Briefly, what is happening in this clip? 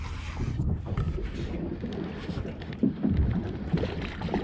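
Sounds aboard a small fishing boat.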